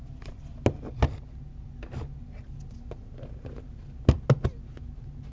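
Handling noise as the camera is moved and set down: sharp clicks and knocks, two about half a second in and three in quick succession a little past the middle, over a steady low hum.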